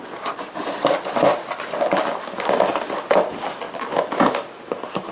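Scissors cutting through packing tape and the cardboard of a shipping box: an irregular series of short snips, crunches and tape crinkles, with a few sharper cuts along the way.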